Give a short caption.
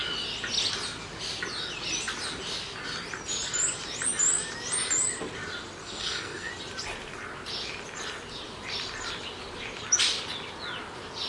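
A European starling sings a rambling string of short whistles, clicks and chatter, mixed with imitations of other birds' calls.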